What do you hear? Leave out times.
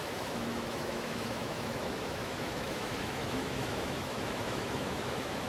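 Ocean surf washing over rock ledges and breaking on offshore rocks: a steady, unbroken rush of waves.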